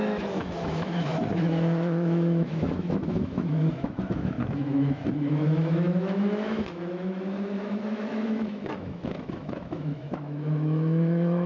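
Suzuki Swift Rally S rally car's engine revving hard under acceleration, its pitch climbing and dropping again and again with gear changes and lifts through the corners, with sharp cracks in between.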